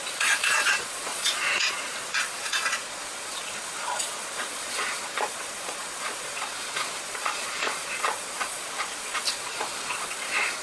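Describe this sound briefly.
Sharp, irregular crisp clicks and cracks from fresh cucumber salad being crunched while chewing.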